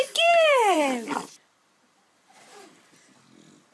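A dog's vocal call: a short pitched note, then a drawn-out whining howl that slides steadily down in pitch over about a second.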